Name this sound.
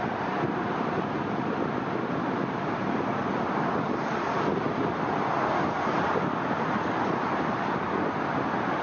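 engine noise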